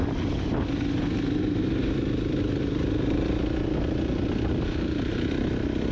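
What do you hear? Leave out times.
KTM dirt bike engine under way, its pitch rising and falling continuously as the throttle is worked.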